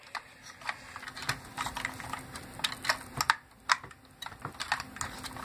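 Irregular light clicks and taps of plastic parts being handled and pressed onto an RC car chassis while a cover is worked into place, with a faint steady hum underneath.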